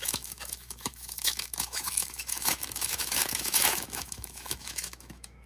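Crinkling and rustling of a foil trading-card pack wrapper and cards being handled: dense crackle with many small sharp clicks, dying away near the end.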